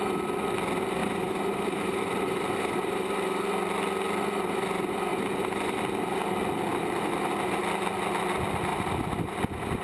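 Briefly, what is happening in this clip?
Tricopter's electric motors and propellers whining steadily, heard from the onboard camera, with rushing air noise.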